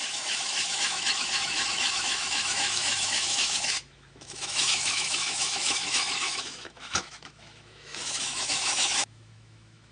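Steel butter knife blade drawn by hand across 150-grit sandpaper, a coarse scraping in three long strokes, honing the edge. A sharp click comes between the second and third strokes. The scraping stops about eight and a half seconds in, leaving a low hum.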